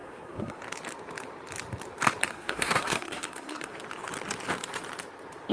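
Clear plastic jewellery pouches crinkling as they are handled, in irregular bursts of crackles, loudest about two seconds in.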